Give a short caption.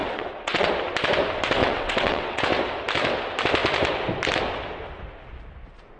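Small-arms gunfire.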